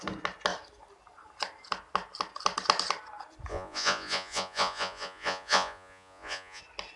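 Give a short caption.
Plastic spoon stirring a glue mixture in a plastic bowl: a fast, uneven run of faint scrapes and clicks against the bowl.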